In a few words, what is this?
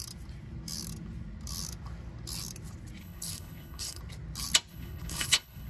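ratcheting wrench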